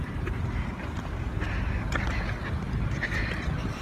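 Low, steady rumble of a handheld phone microphone carried while walking, with a few faint taps that fit footsteps.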